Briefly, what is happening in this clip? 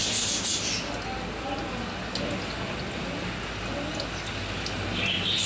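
Wet bird seed and water poured from a plastic tub through a wooden-framed mesh sieve, splashing and draining, to rinse the dirt out of the seed.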